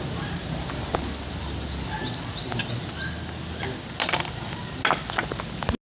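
A few sharp metallic clicks and knocks as steering rack parts are handled, the two loudest about three and a half and four and a half seconds in. Before them comes a short run of quick, high, falling chirps.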